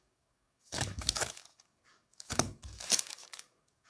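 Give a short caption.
Foil trading-card booster packs crinkling and rustling as they are handled, in several separate bursts with short quiet gaps.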